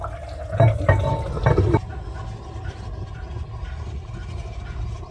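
Glazed ceramic lid being set back onto a clay pot of stew, knocking against the rim three times in the first two seconds. After that only a faint steady hiss is left.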